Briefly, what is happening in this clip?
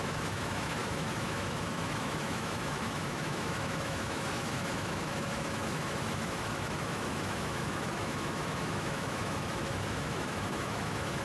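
Vertical ring die wood pellet mills (XGJ560, 132 kW) running under load and turning out pellets: a loud, steady, dense mechanical noise with a faint steady tone in it.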